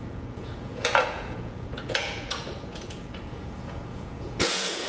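A few sharp metal clicks of a socket being fitted onto a bolt, then a short hissing burst of a pneumatic air tool near the end, run against a tight, old bolt on a 1948 Harley-Davidson chassis.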